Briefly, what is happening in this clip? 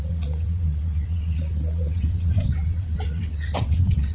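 Crickets chirring in a steady, high, continuous trill, over the low steady rumble of a vehicle moving along the road.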